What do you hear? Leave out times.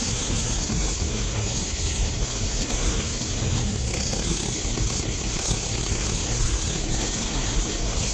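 Small 6.5 hp single-cylinder engine of an off-road racing kart running hard, heard from on board, with a steady high hiss over the engine.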